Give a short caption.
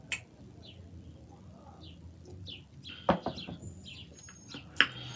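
Close-up eating sounds.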